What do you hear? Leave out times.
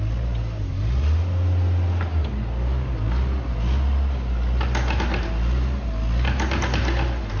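Weidemann compact loader's diesel engine running, its revs rising and falling as it works through straw.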